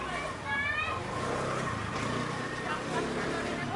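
A motor scooter's small engine running as it comes up the narrow lane toward the listener, over people's voices and street chatter.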